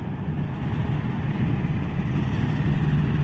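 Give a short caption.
Pakistan Railways AGE-30 diesel-electric locomotive running with a passenger train rolling along the track: a steady deep engine rumble mixed with wheel and rail noise.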